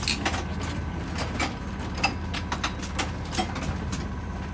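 Fully automatic ningyo-yaki making machine running: a steady mechanical hum with irregular clicks and clacks, a few a second, from its moving parts.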